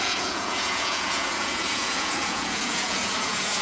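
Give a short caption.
Airbus A320 jet airliner on final approach flying past.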